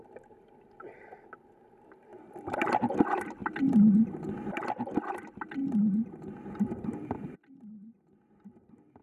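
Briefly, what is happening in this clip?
Seawater sloshing and rushing around the camera, with muffled underwater rumbles.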